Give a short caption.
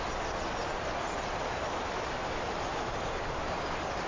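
Steady rush of flowing river water.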